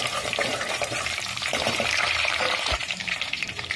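Garlic, green chillies and curry leaves frying in hot oil in an aluminium pot, sizzling and crackling steadily while a spoon stirs them. A few light knocks of the spoon against the pot come through, the clearest about three seconds in.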